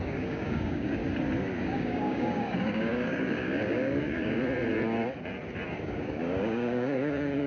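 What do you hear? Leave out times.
Several motocross bikes racing, their engines revving up and down with the pitch rising and falling over and over.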